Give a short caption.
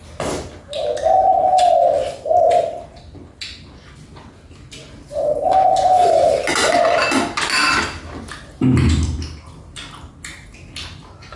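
Spoons and chopsticks clicking and clinking against ceramic bowls during a meal.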